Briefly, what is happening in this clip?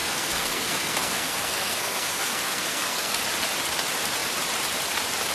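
Light rain falling: a steady, even hiss with faint fine ticks of drops.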